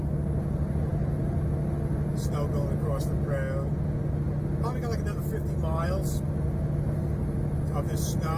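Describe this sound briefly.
Cab interior of a Peterbilt 579 semi-truck at highway speed: a steady, loud engine and road drone with a strong low hum, running unchanged throughout.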